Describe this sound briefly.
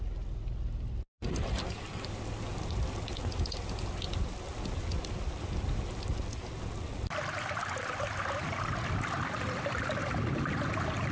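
Flash-flood water rushing and splashing over stones and gravel, in short clips joined by abrupt cuts.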